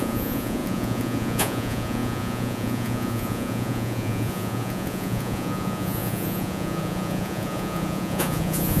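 Steady low engine drone from the high-speed catamaran ferry Ocean Arrow as it pulls away from the pier, with one sharp click a little under one and a half seconds in.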